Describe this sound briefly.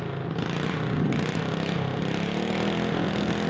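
Pulling garden tractor's engine under load as it drags a weight-transfer sled down the track.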